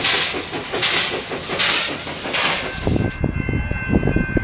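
A narrow-gauge steam locomotive working, its exhaust chuffing in rhythm with a hiss of steam. After about three seconds this cuts off abruptly to a low, uneven rumble of a train with a few steady high tones over it.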